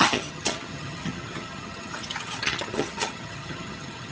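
Plastic cling film crinkling and crackling as it is handled: a couple of sharp crackles just after the start and a short cluster around three seconds in, over a steady background hiss.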